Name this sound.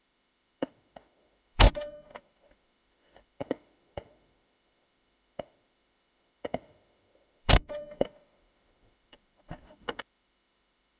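shotgun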